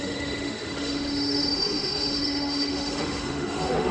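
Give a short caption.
London Underground Victoria line 2009 Stock train running into the platform and braking to a stop.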